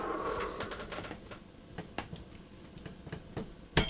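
Light, scattered clicks and taps from hands handling an Apple ImageWriter dot matrix printer's print head and carriage as the head is taken out, with a sharper click at the end.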